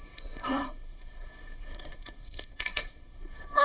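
A woman gasps about half a second in. A few faint clicks follow around the middle as a paper button is pulled off a felt board, and a short vocal exclamation comes near the end.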